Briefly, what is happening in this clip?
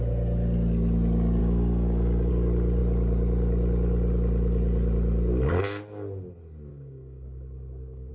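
Infiniti Q60 Red Sport's twin-turbo 3.0 V6 cold-starting through a muffler-delete exhaust with high-flow downpipes. The starter cranks briefly.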